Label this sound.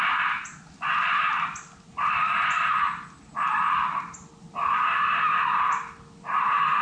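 predator call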